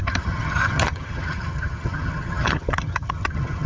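Wind rushing over the microphone and water spraying as an inflatable tube is towed fast across a boat's wake. A heavy low rumble runs under it, broken by scattered sharp splashes and knocks, clustered near the start and again in the second half.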